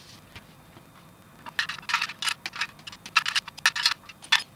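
Small hard plastic model-kit parts rattling and clicking against a clear plastic parts box as a hand sorts through them, a run of quick clatters starting about two seconds in and lasting until near the end.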